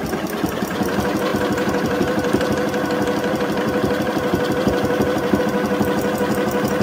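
Janome Memory Craft 6700P sewing machine stitching steadily at speed while quilting with a ruler foot: a fast, even needle rhythm over a steady motor whine. It stops near the end.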